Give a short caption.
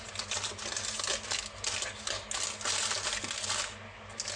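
Lemona vitamin powder packs and their yellow paper and plastic wrapping rustling and crinkling as they are handled and unwrapped, with irregular small clicks and a few sharper taps.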